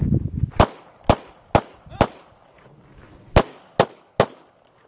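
Handgun fired seven times: four quick shots about half a second apart, a pause of over a second, then three more, each a sharp crack with a short echo trailing off.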